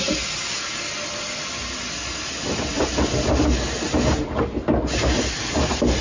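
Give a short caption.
Bosch front-loading washing machine filling with water with a steady hiss.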